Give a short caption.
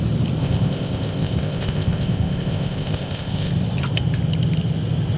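Crickets trilling steadily, a high continuous pulsing chorus.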